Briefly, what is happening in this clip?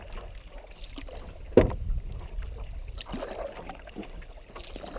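Canoe paddle strokes pulling through lake water, with wind rumbling on the microphone.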